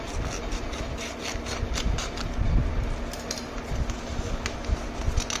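Sheets of folded paper rustling and crinkling as a homemade paper pouch is handled and unfolded, with scattered low handling bumps.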